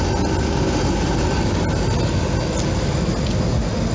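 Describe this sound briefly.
Orion HPE310-L kerosene jet heater lighting up.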